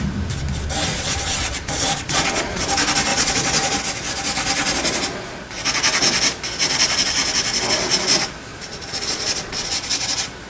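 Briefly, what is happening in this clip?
Graphite pencil scribbling on sketchbook paper in quick circular shading strokes.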